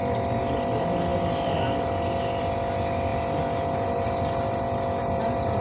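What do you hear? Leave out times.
A steady machine hum with several fixed tones and no change in level, like a small electric motor running.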